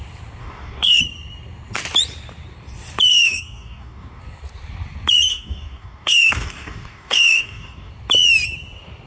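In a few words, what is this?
firework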